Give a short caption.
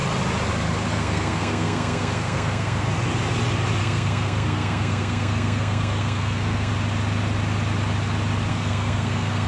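A 2000 Mitsubishi Lancer's engine idling steadily with the air conditioning switched on, its A/C compressor running while the system is being recharged with refrigerant.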